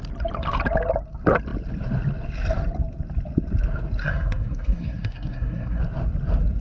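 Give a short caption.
Water sloshing and gurgling against a chest-mounted GoPro in its waterproof housing as a snorkeler swims, heard as a muffled underwater rumble.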